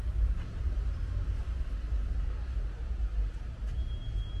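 Night street ambience dominated by a steady low rumble, with a faint short high tone near the end.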